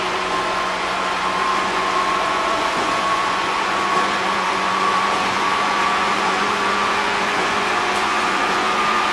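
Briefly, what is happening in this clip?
Running sound inside a JR 205 series 600 subseries electric train: the traction motor and gear whine climbs slowly in pitch as the train gathers speed, over a steady rumble of wheels on rail.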